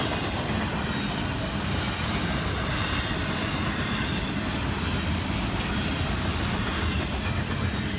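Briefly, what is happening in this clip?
Double-stack intermodal freight train cars rolling past at speed: a steady rumble and rattle of wheels on rail, with occasional sharp clicks.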